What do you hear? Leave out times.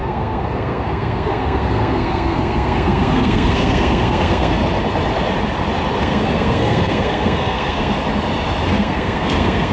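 Freight train running past, its wheels clattering over the rail joints.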